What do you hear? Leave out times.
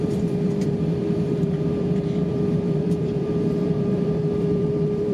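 Steady cabin noise inside an Airbus A320 at a standstill: a constant drone with a steady whine, plus a few faint clicks.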